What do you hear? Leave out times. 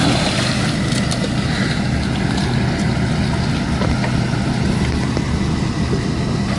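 Steady low drone of a fish-stocking truck running at the water's edge, with a few brief splashes and knocks as netfuls of rainbow trout are tipped from its tank into the pond.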